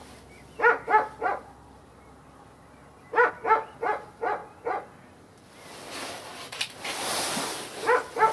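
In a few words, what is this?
dog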